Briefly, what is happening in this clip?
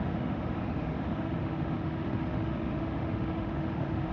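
Electric fan running steadily: a deep, even rush of air with a faint, steady motor hum at a few fixed pitches, used as brown noise for masking.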